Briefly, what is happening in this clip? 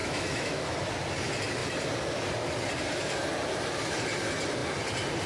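Bombardier Traxx electric locomotive 386 016 passing close by with a long container freight train.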